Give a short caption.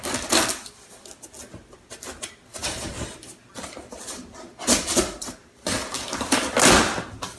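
Cardboard shipping box being opened by hand, with scissors at the tape and the flaps pulled and folded back. Irregular scrapes, rustles and sharp knocks.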